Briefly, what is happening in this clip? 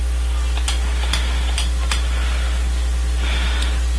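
Computer keyboard keys and mouse buttons clicking now and then in scattered, irregular taps, over a steady low electrical hum.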